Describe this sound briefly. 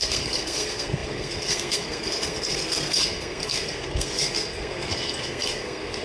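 Hands unwrapping a small packaged gift: scattered rustles and small clicks of plastic packaging being handled, over a steady background hum.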